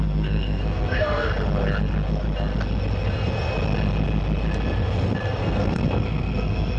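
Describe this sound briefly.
Norfolk Southern diesel-electric locomotives running at low speed close by, their engines giving a steady deep rumble.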